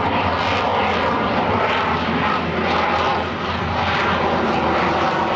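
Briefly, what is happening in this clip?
F-22 Raptor fighter jet's twin turbofan engines, loud and continuous as the jet flies its display.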